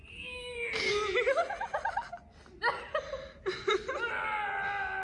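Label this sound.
laughter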